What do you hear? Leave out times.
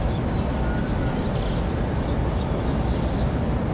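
Open-air harbour ambience: a steady low rumble with small birds chirping and whistling on and off over it.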